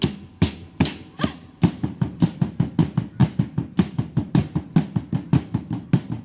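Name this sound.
drum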